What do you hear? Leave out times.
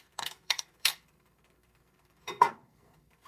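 Kitchen tongs knocking against a small pan to tap diced garlic out into a sauté pan.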